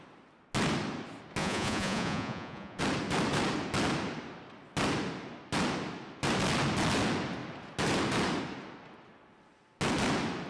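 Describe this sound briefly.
Mascletà firecrackers going off in a rapid, uneven volley of very loud bangs, some in quick clusters and others singly, each trailing off before the next.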